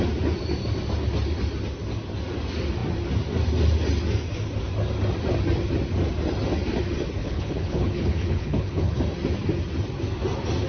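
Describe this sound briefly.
Loaded CSX coal train's hopper cars rolling past close by: a steady heavy rumble with the wheels clicking and clacking over the track.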